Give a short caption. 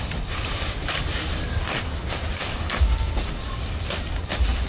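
Scattered short rustles and crackles, about half a dozen, from gloved hands sifting loose soil in a plastic-lined box and handling a woven plastic sack, over a steady high hiss.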